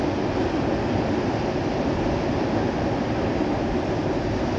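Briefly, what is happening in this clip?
Steady, unbroken rushing of a fast river, an even low-pitched noise that does not change.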